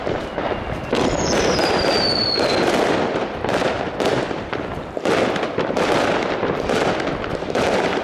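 Many fireworks going off at once: a dense, continuous barrage of bangs and crackles, with one whistling firework whose whistle falls in pitch about a second in.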